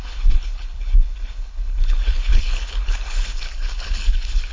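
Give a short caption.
A hooked brown trout splashing at the water's surface, with heavy low buffeting on the microphone.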